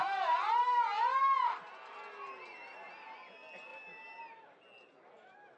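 A man's loud, long, wavering shout that rises and falls in pitch and cuts off about one and a half seconds in, followed by quieter drawn-out calls and crowd noise that fade away.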